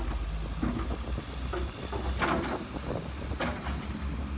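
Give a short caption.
Case hydraulic excavator's diesel engine running steadily, with a series of sharp clanks and knocks as its steel bucket digs into rocky soil and stones.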